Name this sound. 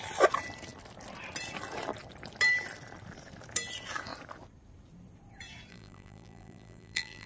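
cooking utensils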